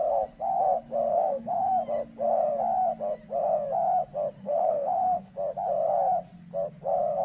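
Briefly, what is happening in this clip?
Spotted doves cooing.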